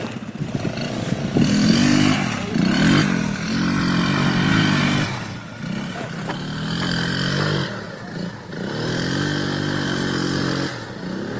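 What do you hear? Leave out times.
Kazuma Falcon 150 quad's engine revving up and down again and again as it is ridden hard.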